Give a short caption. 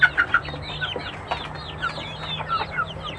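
A brood of young chickens in a wire cage, peeping constantly: many short, falling peeps overlap without pause, with some clucking from grown chickens.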